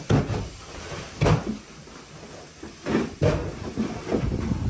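Hard knocks and clunks of lids, drawers and bins being opened, shut and rummaged through in a small cabin, about four loud ones a second or two apart.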